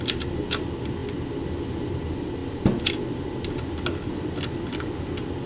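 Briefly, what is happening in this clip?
Light, irregular metal clicks and clinks as small nuts are turned by hand onto the diode-pack studs inside a Delco alternator housing, over a steady low hum.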